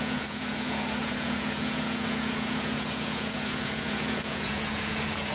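Concrete pump's engine running steadily with a constant low hum.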